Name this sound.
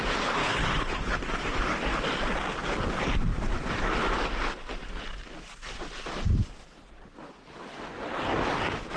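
wind noise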